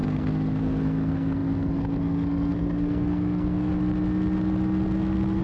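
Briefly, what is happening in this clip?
Yamaha R1's crossplane inline-four running through a Toce aftermarket exhaust while riding, its note climbing slowly and steadily as the bike pulls.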